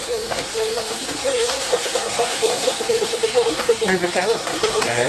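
Pad thai noodles, bean sprouts and onion frying on a hot flat griddle, a steady sizzle as they are tossed and stirred with wooden spatulas. A steady hum runs underneath.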